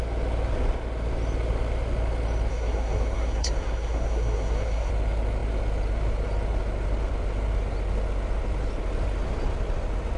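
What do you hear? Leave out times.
Honda NC750X's parallel-twin engine running steadily at cruising speed, with wind and road noise.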